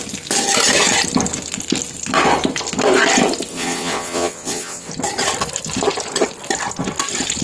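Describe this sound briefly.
Metal spatula stirring and scraping whole lemons around a metal wok.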